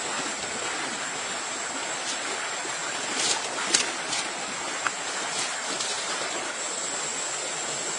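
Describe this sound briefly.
Shallow stream running steadily over stones.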